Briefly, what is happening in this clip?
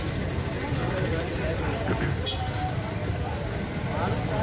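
Street background: a steady low hum of road traffic.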